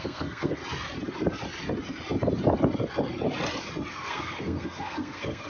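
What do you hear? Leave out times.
A vehicle's engine running as it drives along, with wind buffeting the microphone in uneven gusts.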